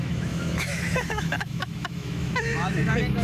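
Road traffic: a steady low engine drone with the noise of passing vehicles.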